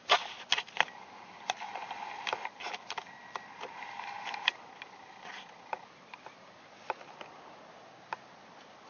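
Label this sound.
clicks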